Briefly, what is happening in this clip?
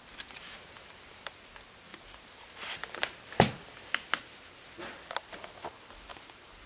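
Ferrets moving about close to the microphone: scattered light rustles, scratches and small clicks.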